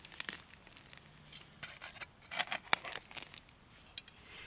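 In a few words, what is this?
digging spade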